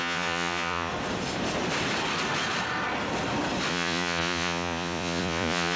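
Covered hopper cars of a CSX freight train rolling past close by: a loud, steady run of wheel and car noise with the wheels clacking over rail joints.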